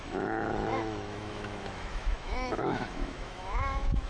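Dubbed monster noises: a long, low growl, then short grunting calls about two and a half seconds in, and a rising call near the end.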